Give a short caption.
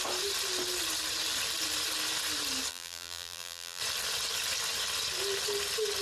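Chopped fresh tomatoes sizzling in hot olive oil in a frying pan, stirred with a wooden spatula.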